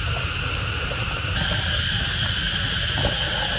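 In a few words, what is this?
insects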